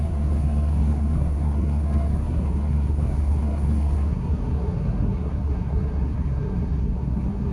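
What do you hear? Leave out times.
Engine and tyre-on-road noise of a moving vehicle heard from inside its cabin: a steady low rumble.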